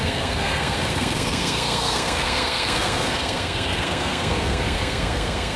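Street traffic noise: a motor vehicle passes about one to three seconds in, over a steady low rumble.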